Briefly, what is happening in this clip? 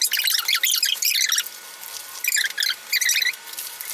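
Fast-forwarded sound: a voice and the handling of paper parcels played back at high speed, pitched up into short runs of high, squeaky chirps.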